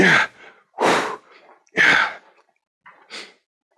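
Hard exhaled breaths in short puffs, about one a second, from a person exerting themselves through a bodyweight exercise. Three strong puffs are followed by a fainter one near the end.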